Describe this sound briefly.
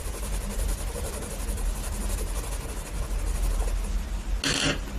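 Watercolour pencil shading lightly on watercolour paper, a faint, soft scratching.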